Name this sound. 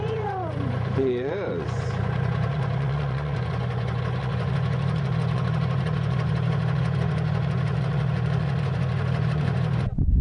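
tractor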